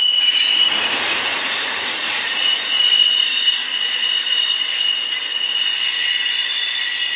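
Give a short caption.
Double-stack intermodal well cars rolling past on steel rails, with the wheels giving off several high-pitched squeals that come and go and shift in pitch over a steady rolling rumble.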